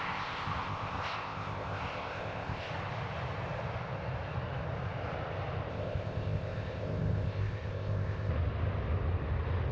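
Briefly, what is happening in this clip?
Airbus A330-200 jet engines spooling up.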